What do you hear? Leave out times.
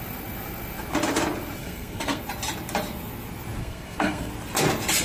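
Sheet-metal access panel of a rooftop package air-conditioning unit being unscrewed and pulled off.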